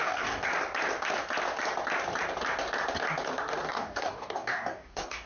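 A small group of people clapping their hands together in fast, dense applause that thins out to a few scattered claps near the end.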